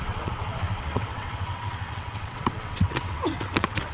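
Steady low outdoor background hum with a few faint, scattered sharp taps, the loudest about three seconds in.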